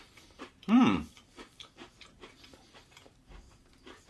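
A person chewing a mouthful of pâté on a ration biscuit, with many soft, short mouth clicks and crunches. About a second in, a short hummed "mm" whose pitch rises and falls.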